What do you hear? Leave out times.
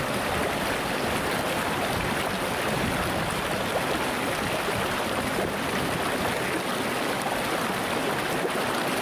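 Small, shallow rocky stream running over stones: a steady rushing and babbling of water.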